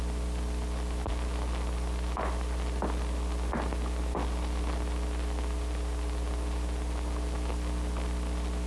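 Steady electrical hum on an old television film soundtrack. In the first half it carries five light footsteps on a floor, about two thirds of a second apart, the first the sharpest.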